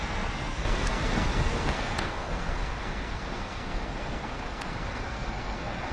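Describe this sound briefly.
CTA rapid transit trains.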